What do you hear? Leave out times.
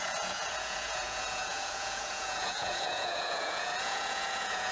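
Cordless drill spinning a wire wheel brush against a rusty rear brake drum, scrubbing off surface rust. The motor whine dips in pitch each time the brush is pressed harder onto the drum.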